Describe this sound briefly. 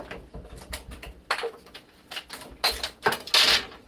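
Basement wall being demolished by hand: irregular knocks, cracks and clatter as wall material is pried loose, torn off and dropped.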